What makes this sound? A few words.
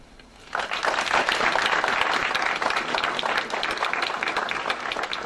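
applause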